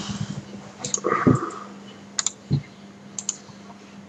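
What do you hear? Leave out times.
Scattered clicks from a computer mouse and keyboard at a desk.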